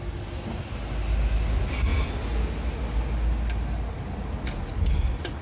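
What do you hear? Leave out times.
A socket ratchet and small metal parts clicking and clinking as the fuel pressure regulator is bolted onto the fuel rail.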